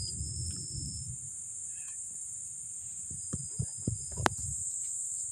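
Steady high-pitched chorus of forest insects, with rumbling handling noise on the microphone at first and a few sharp clicks and knocks about three and a half seconds in.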